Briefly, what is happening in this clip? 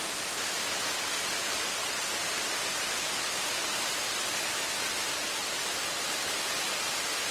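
Waterfall cascades pouring down a rocky ravine, a steady, unbroken rush of white water from a stream swollen by heavy rain.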